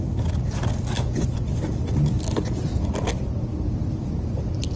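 Scattered light clicks, crinkles and scrapes of hands handling small parts, over a low steady hum.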